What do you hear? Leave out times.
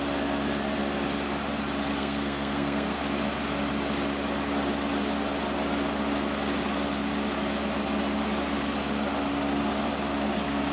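Light twin-turbine helicopter, an AgustaWestland A109, running on the ground with its rotors turning: a steady turbine whine over even rotor noise, holding the same pitch and level throughout.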